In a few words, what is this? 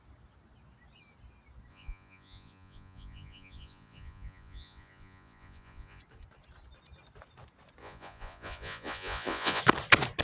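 footsteps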